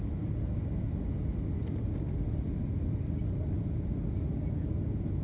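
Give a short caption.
Airliner cabin noise: a steady, even low rumble.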